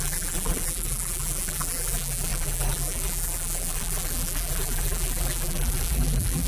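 Steady rain-like hiss, heaviest in the high end, with a low rumble underneath.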